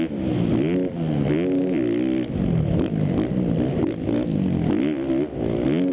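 Four-stroke motocross bike engine heard on board at full race pace. It revs up and down over and over as the throttle is worked and gears are changed, dipping briefly now and then.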